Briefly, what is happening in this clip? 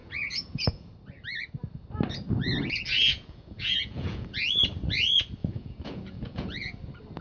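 Small parrots in an aviary, cockatiels among them, calling with many short, arched chirps and squawks that overlap one another. Several bursts of low muffled noise and a single sharp click sound among the calls.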